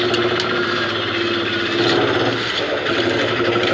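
A steady motor drone, holding one low pitch, with a single sharp click about half a second in.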